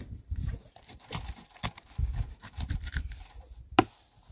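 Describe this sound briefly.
Hands-on food preparation noise: short tearing and scraping sounds and light clicks, with a few soft thuds.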